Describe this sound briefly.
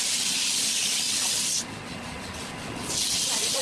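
Sandpaper pressed by hand against a large wooden workpiece spinning on a lathe, making a steady hiss.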